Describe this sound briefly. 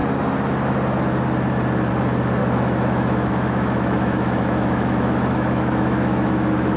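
Airboat's engine and big air propeller running loud at speed, the pitch dropping and climbing several times as the throttle is eased and opened again.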